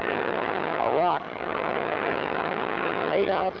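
Crowd noise from a packed boxing arena: a steady din of many spectators' voices. Short bits of speech rise over it about a second in and near the end.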